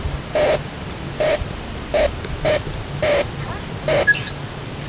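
A 5-inch gauge coal-fired Simplex live-steam locomotive chuffing slowly: about six exhaust beats, slightly uneven in spacing. A brief high squeak comes about four seconds in.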